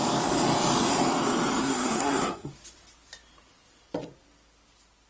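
Handheld gas torch flame hissing steadily over a fresh acrylic pour, the step that pops surface bubbles and brings up cells. It cuts off suddenly about two and a half seconds in. A few light knocks follow, the loudest a little after three and a half seconds in.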